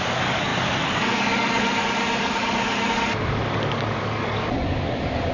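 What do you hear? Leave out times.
Corn-harvest machinery, a combine harvester and a tractor with grain cart, running with a steady rushing engine and machine noise that changes abruptly several times.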